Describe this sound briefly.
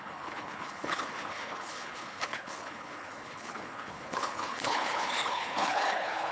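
Tennis balls struck with a racket and bouncing on a hard court during a fed backhand drill.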